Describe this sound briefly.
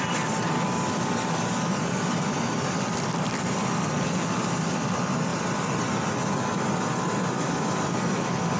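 Burger patties and hot dogs sizzling on a charcoal grill: a steady hiss with a few faint crackles.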